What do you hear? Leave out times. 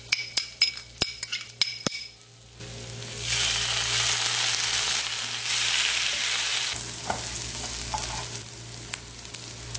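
Chopped garlic, chilli and curry leaves frying in hot oil in a nonstick pan.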